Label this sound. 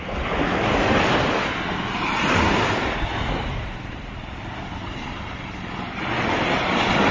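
ocean waves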